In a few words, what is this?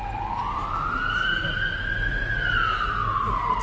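siren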